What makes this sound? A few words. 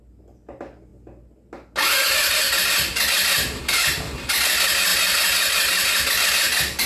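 scooter engine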